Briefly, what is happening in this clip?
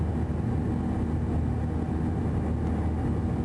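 Cabin noise of an Airbus A320-212's CFM56 jet engines climbing after takeoff, heard inside the cabin from over the wing: a loud, steady rush of engine and air noise with a low rumble.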